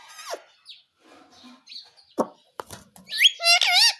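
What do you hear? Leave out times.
Rose-ringed parakeet (Indian ringneck) calling.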